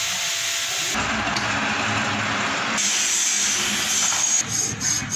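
Metal-machining noise from workshop machine tools, changing abruptly about half a second in and again about two and a half seconds in, with a few sharp clicks near the end.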